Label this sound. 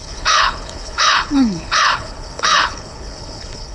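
bird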